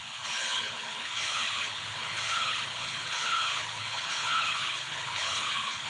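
A valve being lapped into its seat on a diesel cylinder head: a gritty rubbing of metal on metal with lapping compound, with a short squeal on each stroke. It repeats about once a second.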